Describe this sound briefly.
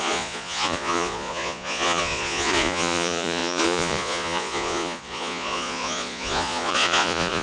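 Bezgar HM124 brushless RC car on a 3S LiPo driven hard on loose dirt: the motor's whine rises and falls in repeated bursts of throttle, with the tyres scrabbling over the ground.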